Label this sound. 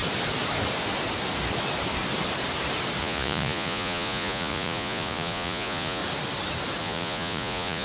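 waterfall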